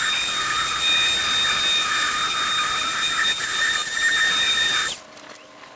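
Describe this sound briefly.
Random orbital sander running on a hardwood tabletop with a high-pitched whine.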